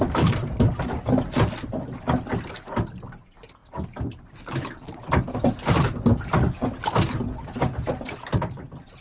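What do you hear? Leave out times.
A dock moving.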